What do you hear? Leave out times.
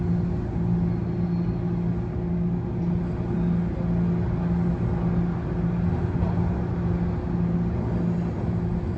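Toronto Rocket subway train running at steady speed, heard inside the car: a loud, even hum with a constant low drone over the rumble of wheels on track.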